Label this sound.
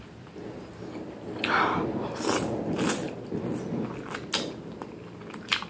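chewing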